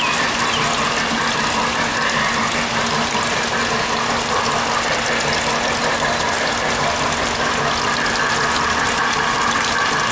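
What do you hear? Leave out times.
O scale model freight train of hopper cars rolling steadily along the track, with water trickling from a small pond waterfall and a faint low hum underneath.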